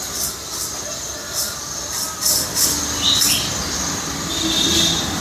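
Caged common myna giving a few brief high chirps and sharp clicks, over a steady faint high hiss.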